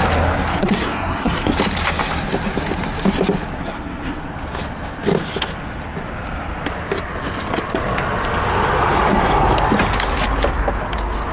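Handling noises as a ribbed auxiliary belt is pulled off the pulleys of a Volvo D5 engine by hand: scattered sharp knocks and scrapes as the belt and hands catch on engine parts, over a steady low background rumble.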